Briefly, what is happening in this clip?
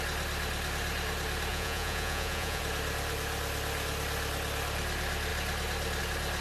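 Kubota B3150SU compact tractor's diesel engine idling steadily.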